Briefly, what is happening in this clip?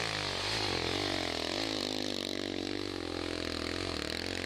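Off-road dirt-bike engines revving up and down under throttle as the bikes climb a dirt trail.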